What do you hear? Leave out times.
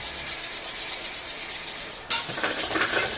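Hookah water bubbling as air is drawn through the hose: first a light, even, rapid bubbling.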